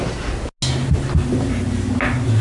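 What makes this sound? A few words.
whiteboard marker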